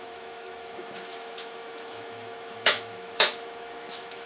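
Two sharp clicks about half a second apart, light switches being flipped off to darken the room, over a steady low electrical hum.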